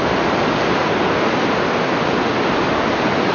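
Steady wash of small waves on a sandy beach, mixed with wind buffeting the microphone; no distinct locomotive beat stands out.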